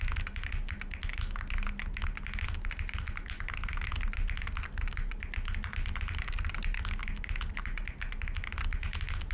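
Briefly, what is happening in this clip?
Fast continuous typing on a Monka 6067 aluminium gasket-mount keyboard with PBT Cherry-profile keycaps, a dense run of key clacks.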